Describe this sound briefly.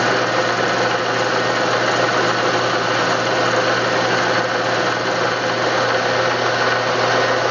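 Milling machine running a 60-degree dovetail cutter through a metal block: a steady machining sound from the spindle and the cut, with several steady tones, that holds level throughout.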